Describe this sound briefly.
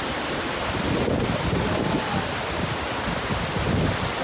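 Steady rush of falling and tumbling water from a waterfall pouring into its pool and a mountain stream running over boulders.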